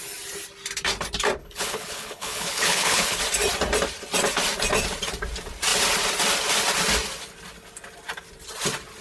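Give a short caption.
Hand tools scraping and clinking during drywall work.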